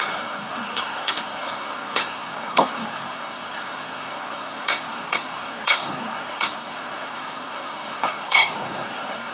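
Plastic rice paddle knocking and scraping against a porcelain rice bowl and the pot while bamboo-shoot rice is served: a dozen or so irregular sharp clinks, each with a brief ring, the loudest about eight and a half seconds in.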